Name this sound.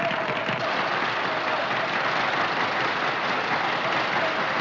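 audience applause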